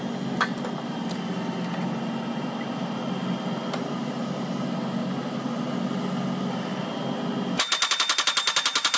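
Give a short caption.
Hydraulic breaker hammer on a backhoe's boom driving a splitting wedge into a log with rapid, continuous blows.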